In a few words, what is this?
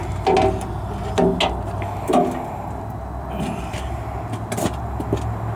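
metal parts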